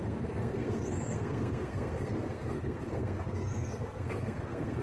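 Bangladesh Railway Ekota Express passenger train running over the bridge: a steady rumble of the wheels on the rails, heard from the side of the moving coach. Two faint, short high squeaks come about a second in and near four seconds.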